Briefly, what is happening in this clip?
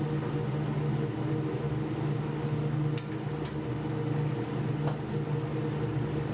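Steady mechanical hum of kitchen ventilation running beside a stove where butter sauce simmers in a pan, with a few light clicks of utensils.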